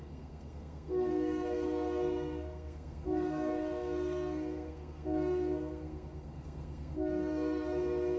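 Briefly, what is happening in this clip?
Diesel locomotive air horn sounding in chord blasts.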